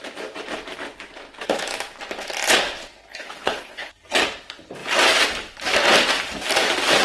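A padded paper mailer being cut open with a knife and torn apart by hand: crinkling and ripping paper in a run of uneven bursts, loudest in the second half.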